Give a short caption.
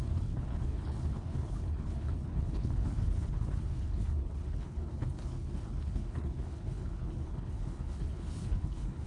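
Low, steady rumble of a car's engine and tyres on the road, heard from inside the cabin while driving.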